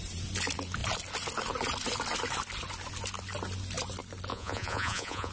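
Water splashing and sloshing in a basin as hands scrub a mud-caked plastic toy rifle under the surface.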